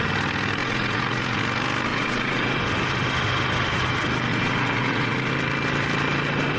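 Motorcycle engine running steadily while riding, under a constant rush of wind and road noise.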